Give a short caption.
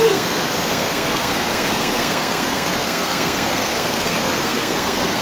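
Waterfall pouring over rock ledges into a pool: a steady, even rush of falling water.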